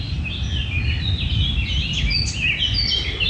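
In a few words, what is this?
birds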